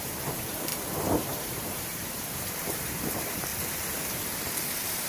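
Thunderstorm: steady rain falling with low rumbles of thunder, one swell about a second in, then easing to a steady rain hiss.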